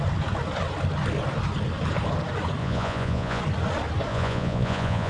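Steady rushing of wind on the microphone over harbour water, an even noise with no distinct events.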